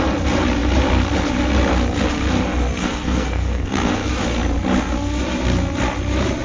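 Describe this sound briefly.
SAB Goblin 630 electric RC helicopter flying freestyle aerobatics with its main rotor at about 2,000 RPM.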